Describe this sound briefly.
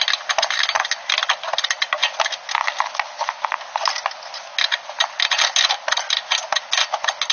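Ratcheting spanner clicking in rapid, uneven runs as it tightens the top nut of a front shock absorber.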